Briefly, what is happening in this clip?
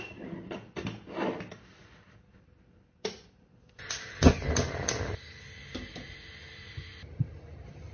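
Red aluminium Bialetti Rainbow moka pot being put together and set on a gas hob: scattered metallic clinks and scrapes.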